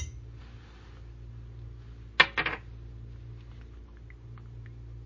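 Small glass perfume bottles clinking against glass as they are held and handled over the neck of a large glass bottle. There are two sharp ringing clinks near the start and a louder cluster of clinks about two and a half seconds in, all over a low steady hum.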